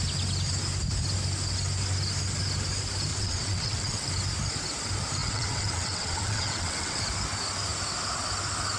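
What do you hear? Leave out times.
Summer insects chirping in a steady, fast-pulsing high trill.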